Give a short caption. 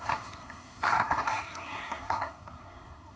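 Plastic-and-cardboard Hot Wheels blister pack being handled and turned over in the hand, crinkling and clicking.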